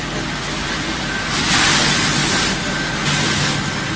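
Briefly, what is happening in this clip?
Steady hissing machinery noise in a water bottling plant, with a faint steady high whine. The hiss swells briefly several times.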